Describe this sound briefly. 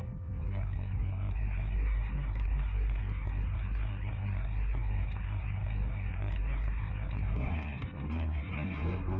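Competition car's small-capacity engine (up to 1400 cc class), heard from inside the cockpit.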